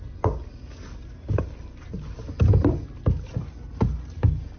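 A spoon beating thick churro dough by hand, a wet thud or slap with each stroke, about eight unevenly spaced strokes; the eggs are being worked into the cooked flour paste until the dough is smooth.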